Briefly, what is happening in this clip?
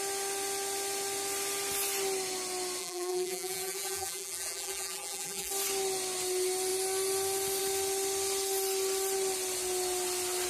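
Wet vacuum running continuously while its upholstery nozzle sucks shampoo foam out of a fabric sofa cushion.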